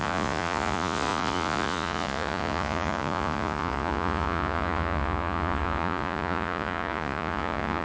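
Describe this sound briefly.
Steady heavy road traffic: cars and larger vehicles passing continuously on a busy road.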